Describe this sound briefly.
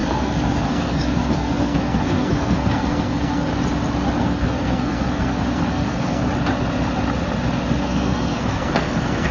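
Caterpillar E120B hydraulic excavator's diesel engine running steadily as the machine works.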